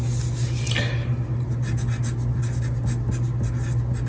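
Wooden pencil writing on paper, a run of many short strokes as a word is lettered, over a steady low hum.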